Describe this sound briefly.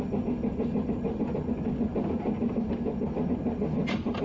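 Narrow-gauge steam locomotive 'Tom Rolt' running under steam, its exhaust beating in a steady, even rhythm over a hissing background.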